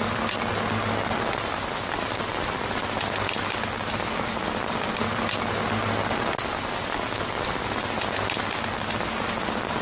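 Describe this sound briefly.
Steady rain pattering on a tent roof.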